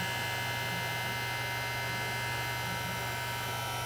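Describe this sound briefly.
Electric heat gun running steadily, its fan motor humming and whining over the rush of hot air. It is melting the solder and shrinking the sealant sleeve of a solder-seal butt connector on a spliced injector harness wire.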